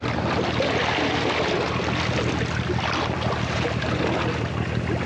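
Wind buffeting the microphone over open sea, with water washing against a small boat's hull. The sound drops out briefly at the very start, then runs steadily.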